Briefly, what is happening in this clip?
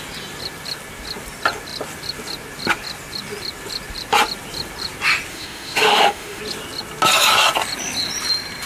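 A spoon stirring and scraping a thick, floury vegetable mixture against the side of a large metal pot, in irregular strokes.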